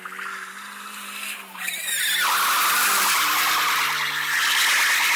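Nissan 200SX S14's turbocharged four-cylinder engine held high in the revs while the car drifts past, the pitch dipping briefly and rising again. About one and a half seconds in, a loud, sustained squeal of sliding tyres swells up and holds until near the end.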